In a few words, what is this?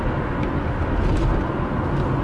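car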